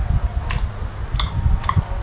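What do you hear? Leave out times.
About ten sharp, irregular clicks of a chopstick knocking against a ceramic bowl while eating, over low handling and chewing noises.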